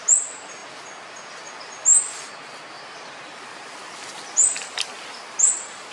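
A bird giving four short, sharp, high-pitched chirps a second or two apart, over a steady forest hiss, with fainter high chirps in between.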